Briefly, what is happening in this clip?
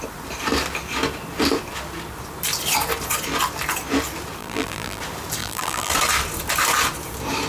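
Refrozen shaved ice crunching as it is bitten and chewed close to the microphone: irregular sharp crunches throughout.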